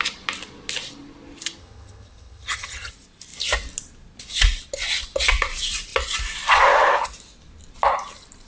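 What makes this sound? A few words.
ice cream maker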